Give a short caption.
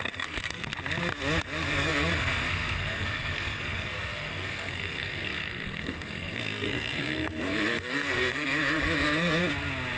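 Yamaha YZ250 two-stroke motocross engine being ridden hard, its pitch rising and falling again and again as the rider works the throttle and gears.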